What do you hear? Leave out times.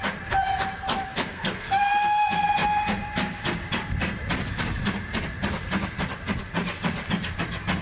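BR Ivatt Class 2MT steam tank locomotive approaching, with a fast, steady beat throughout.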